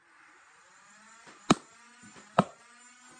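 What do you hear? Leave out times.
A Nerf Modulus blaster's battery-powered flywheel motors spin up and whir steadily, with three loud, sharp knocks over the whir.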